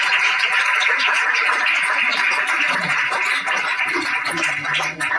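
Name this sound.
applause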